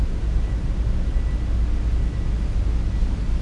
Via Bellosguardo, Trieste, Italy - nocturnal sonic scape